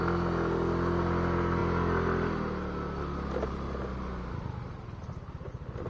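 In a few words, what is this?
motor scooter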